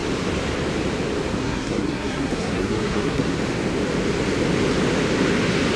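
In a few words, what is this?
wind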